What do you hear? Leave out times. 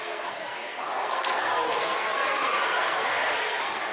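Gym sound during a basketball game: a basketball bouncing on the hardwood court over the steady murmur of the crowd in the stands.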